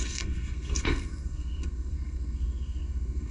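Light handling clicks and one sharp tap about half a second in, as a hand works over an old cracked fiberglass truck grill, over a steady low background hum.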